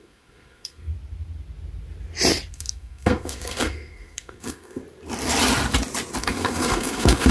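Plastic bags and crinkled kraft-paper packing rustling and crackling as a hand handles graded comic slabs in a cardboard shipping box. A few faint clicks and knocks at first, then steadier, louder rustling from about five seconds in.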